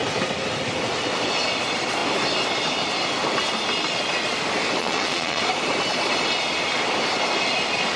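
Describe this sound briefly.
A long freight train of container wagons running past close by, its wheels clattering over the rails in a dense, steady rumble.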